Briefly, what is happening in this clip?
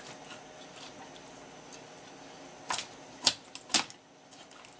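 A kitchen knife clicking and knocking against the bones of a red sea bream's head and the wooden cutting board as the head is cut free.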